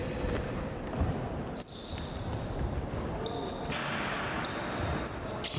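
Basketball game in a large sports hall: the ball bouncing on the court and sneakers squeaking on the wooden floor, with short sharp squeaks scattered through.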